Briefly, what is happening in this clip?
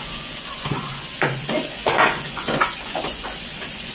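Pork belly sizzling on a Korean barbecue grill pan, a steady hiss, with eating utensils clicking and scraping against the pan and plates.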